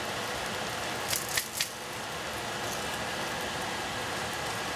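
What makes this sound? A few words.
frying food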